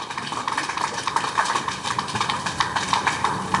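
Audience clapping: a thin, uneven patter of many hands.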